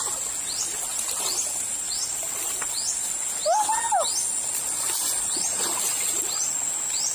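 A bird repeating a short, high, falling chirp over and over, a little more than once a second, over a steady high-pitched whine. A brief louder two-part call comes about three and a half seconds in.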